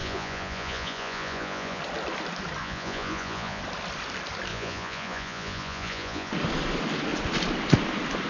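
East Verde River running steadily over its bed. Near the end, rustling and a single sharp thump as the camera is picked up and handled.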